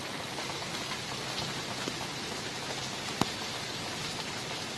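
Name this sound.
rain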